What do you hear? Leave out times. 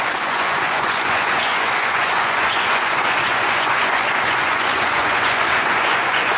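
The last notes of a school concert band die away.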